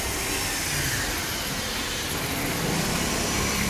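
Street traffic: a motor scooter's engine running close by near the start, then another vehicle's engine hum growing louder toward the end.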